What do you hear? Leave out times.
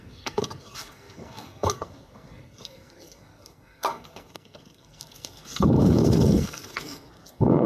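Sticks of firewood knocking against each other and the clay stove, a few sharp knocks.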